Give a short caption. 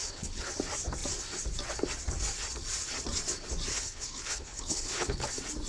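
Pizza dough being mixed by hand in a bowl, with a continuous run of irregular short wet slaps and squishes as the freshly added yeast is worked in.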